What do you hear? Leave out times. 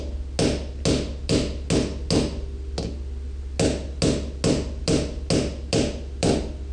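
Ball-peen hammer striking a steel socket set on a pneumatic pencil grinder's rotor shaft, driving the rotor assembly and front motor housing out of the motor housing.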